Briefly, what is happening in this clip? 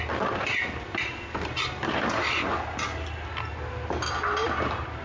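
Chunks of winter melon dropped one after another into a steel stockpot of pork hock broth, giving a series of irregular sharp knocks and clinks against the pot.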